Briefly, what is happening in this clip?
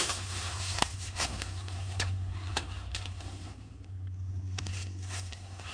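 Dry leaves crunching and crackling as an Axial AX10 Deadbolt RC rock crawler drives over leaf litter, mixed with footsteps through the leaves. A steady low hum runs underneath.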